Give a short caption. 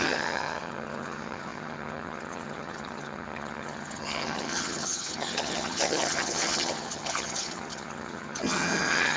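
Hooked fish being played on a spinning rod: the reel being wound and the fish splashing at the surface as it is drawn to the bank, over a steady hiss.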